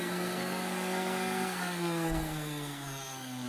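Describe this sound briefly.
Electric centrifugal juicer running as carrots are pushed through it, the motor's hum dipping in pitch under each push and recovering.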